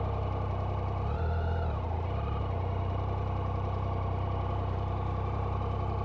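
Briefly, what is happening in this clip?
Motorcycle engine heard from the rider's position, revs rising and falling as it rides slowly and changes speed.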